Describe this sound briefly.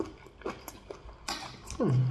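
Close-up eating sounds: chewing, biting and crunching of meat and rice in waterleaf soup, with many quick wet clicks and crackles.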